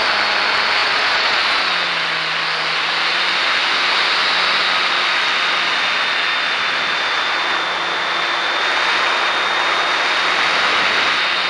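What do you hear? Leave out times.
Motor and propeller of a GeeBee R3R model racer in flight, heard from a camera on board, with a strong rush of airflow over the mic.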